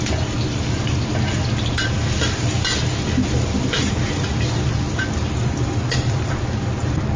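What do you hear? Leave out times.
Garlic and shrimp sizzling in hot oil in a stainless steel wok as they are stir-fried, with a metal spatula clinking and scraping against the wok.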